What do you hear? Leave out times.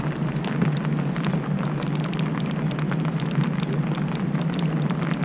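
Light rain pattering: many small, irregular drop ticks over a steady low hum.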